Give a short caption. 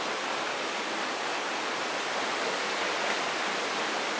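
Water rushing steadily over rocks in a small forest stream, pouring through cascades and a small waterfall.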